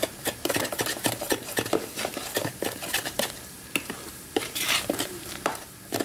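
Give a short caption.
Metal spoon stirring a thick semolina batter in a bowl, scraping and clicking against the bowl's sides in an irregular run of taps.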